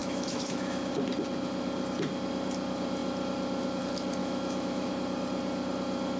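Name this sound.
hammer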